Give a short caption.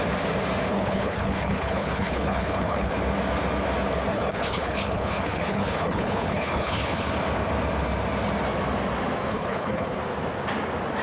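Buffalo & Pittsburgh freight train's EMD diesel locomotives passing slowly.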